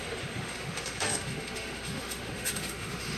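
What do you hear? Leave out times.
Sportfishing boat's engine running steadily, a low rumble with a steady hum, with wind and water noise.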